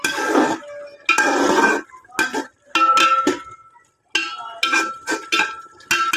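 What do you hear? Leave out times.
Metal ladle stirring and scraping in an aluminium pot of vegetable curry: a series of scrapes and clanks.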